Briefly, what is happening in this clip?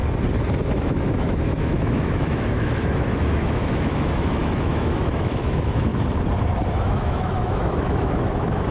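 Onboard sound of a Sodikart SR4 four-stroke rental kart at racing speed: the engine running hard with wind rushing over the microphone. The revs drop through a corner and climb again on the exit.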